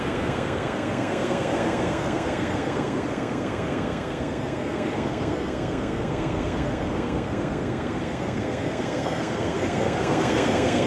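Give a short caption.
Ocean surf breaking and washing up a sandy beach.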